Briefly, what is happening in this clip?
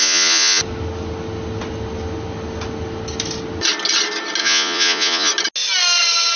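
Metal workshop sounds in several cut-together stretches: quiet clicks and handling, and loud hissing bursts.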